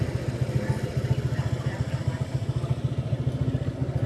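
A small engine idling: a steady, fast low throb.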